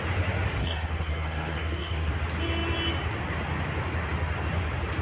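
Heavy rain pouring onto a wet street, mixed with steady road-traffic noise, and a short horn toot about halfway through.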